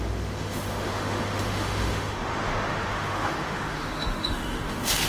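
Steady low hum of a shop's room tone, with two faint short high pings about four seconds in. Near the end a quick run of sharp clattering knocks begins, like utensils on a counter.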